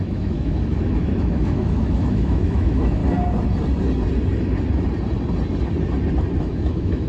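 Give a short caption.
Freight cars of a mixed freight train, covered hoppers and tank cars, rolling past at close range: a steady rumble of steel wheels on the rails.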